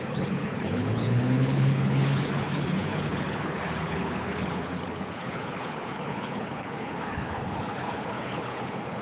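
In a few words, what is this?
siren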